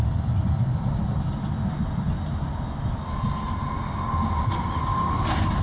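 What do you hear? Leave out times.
Tram rolling past over the rails.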